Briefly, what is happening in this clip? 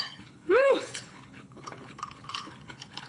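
Close-up eating sounds of rice cake soup: chewing and slurping.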